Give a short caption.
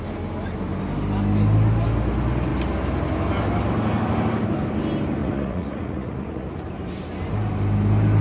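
Inside a Bristol RE bus, its rear-mounted Gardner six-cylinder diesel pulls hard and rises in pitch through the gears.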